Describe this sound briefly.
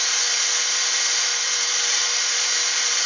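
Metal lathe running under a cut, a DNMG carbide insert turning down the outside diameter of a steel bushing.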